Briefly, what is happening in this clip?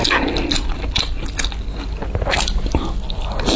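Close-miked chewing of mouthfuls of fried rice with diced vegetables: a steady run of small crunches and wet mouth clicks, with a few louder bites.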